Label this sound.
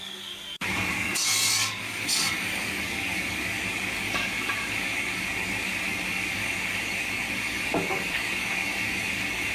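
power tool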